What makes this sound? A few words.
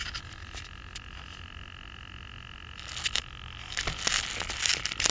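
handling noise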